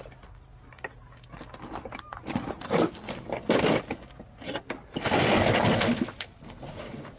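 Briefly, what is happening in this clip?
Metal wheelbarrow loaded with stones rattling and clanking as it is pushed over rocky gravel ground.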